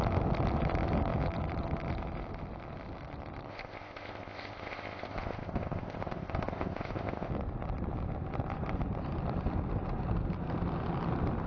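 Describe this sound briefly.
Motorcycle engine running under way with wind and road noise.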